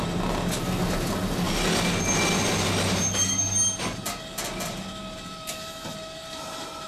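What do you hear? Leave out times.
Tosaden streetcar heard from inside the car.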